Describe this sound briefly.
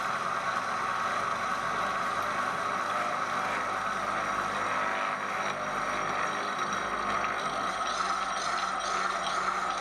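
Elliott Victoria horizontal milling machine running under power feed, its arbor-mounted disc cutter cutting steadily through an aluminium block.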